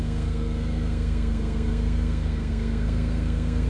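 Side-by-side UTV's engine running at a steady, unchanging speed.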